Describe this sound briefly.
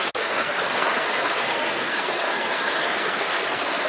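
Shallow stream spilling over a small rock ledge: a steady rush and splash of running water, bright, with little low rumble.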